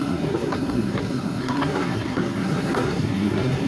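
Truck engine running steadily, with a handful of light, irregular clicks over the low rumble.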